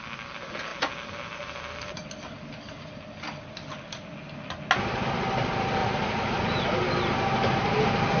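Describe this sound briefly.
Scattered light clicks and knocks over a quiet background.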